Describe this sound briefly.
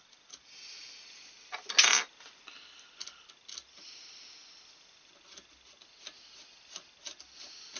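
Small metal clicks and scrapes as a screwdriver turns a long through-bolt in an electric motor's end bell.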